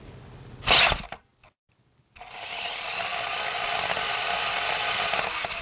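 Jumping Sumo minidrone's small electric motor whirring steadily for about three and a half seconds, after a sharp loud knock about half a second in and a short silent gap.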